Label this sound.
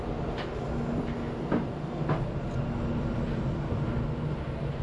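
machine hum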